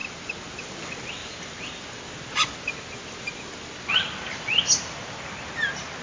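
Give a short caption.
Wild songbirds calling.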